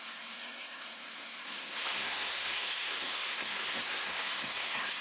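Crushed ice pouring off the back of a truck into a plastic crate: a light pattering hiss that turns into a loud, dense rush of ice about two seconds in.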